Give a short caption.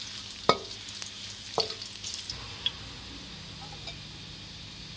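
Chopped garlic frying in oil in a wok, with a steady sizzle and a metal spatula scraping and clicking against the wok many times.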